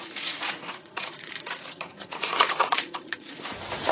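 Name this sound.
plastic packaging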